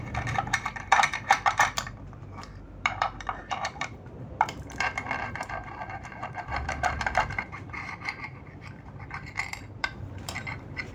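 Honda CBR250R cam chain clinking and rattling against the metal of the cylinder head as it is handled, in several quick bursts of small metallic clicks and scrapes.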